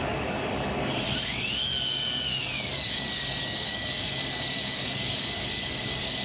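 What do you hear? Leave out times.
Power drill running steadily as its bit drills a pilot hole into a broken, seized cam plate bolt for an extractor. Its whine shifts up and down in pitch several times as the drill speeds up and slows.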